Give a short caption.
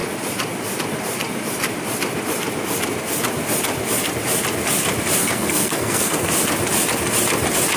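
DAKIOU PY-950 roll die-cutting and creasing machine running at its set speed of 150 cuts a minute.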